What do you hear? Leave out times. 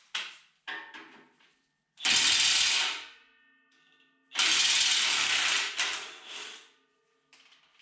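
Cordless DeWalt impact wrench hammering on the bolts of an International disk harrow frame, in a series of loud bursts of rapid blows with pauses between.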